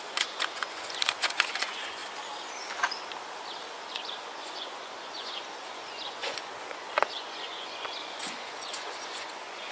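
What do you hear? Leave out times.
Hands scraping and pressing dry, lumpy soil while lettuce seedlings are planted out: scattered crackles and scuffs of crumbling earth, a few sharper clicks, over a steady outdoor hiss.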